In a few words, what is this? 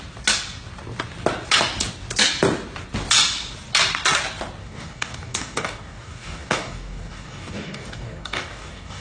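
stick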